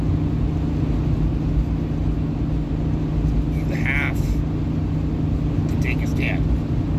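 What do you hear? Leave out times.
Steady low drone of a car's engine and tyres, heard from inside the cabin while driving along a paved road.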